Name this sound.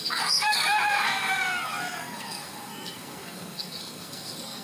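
rooster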